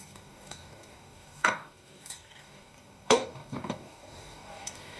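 A spoon knocking against a mixing bowl, two sharp knocks about a second and a half apart, with a few lighter clicks just after the second.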